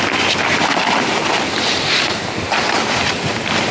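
Nylon carry bag rustling and scraping as a folded tent cot is pulled out of it, with several sharp clicks and knocks from the cot's metal frame being handled.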